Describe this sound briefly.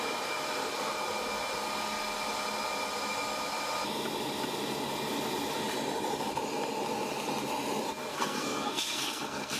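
Vacuum cleaner with a brush nozzle.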